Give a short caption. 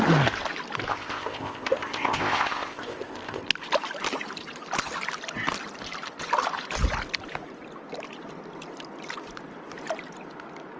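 A hooked pink salmon splashing and thrashing at the surface of shallow river water as it is led in.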